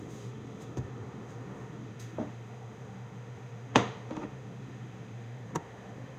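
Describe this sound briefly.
Scattered light knocks and clicks of kitchen items being handled.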